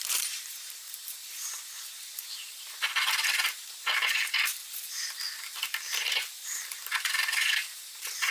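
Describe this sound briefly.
Needle file scraping in a dozen or so short strokes, filing down a small clock-motor part so it fits better.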